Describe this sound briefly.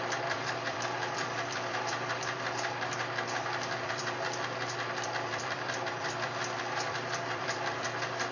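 Small metal lathe running steadily, its motor and drive humming, with a sandpaper block held against a wooden dowel spinning in the chuck to taper it.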